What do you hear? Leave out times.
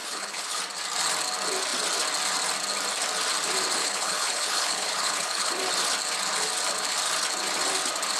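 Kinetic sculpture machine running: a dense, continuous clatter of gears and ratchet-like mechanisms with a steady high whine.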